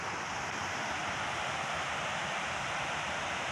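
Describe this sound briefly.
Steady rush of a river pouring over a dam and rapids.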